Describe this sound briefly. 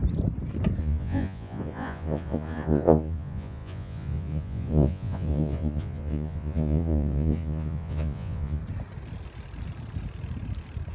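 Bicycle ridden slowly on a road.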